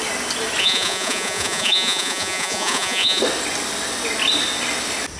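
A bird repeating a short high chirp that rises and then holds briefly, about once a second, over a steady background hiss of outdoor ambience, with a soft low knock a little past the middle.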